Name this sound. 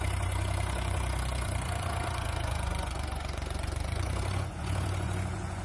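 tractor engine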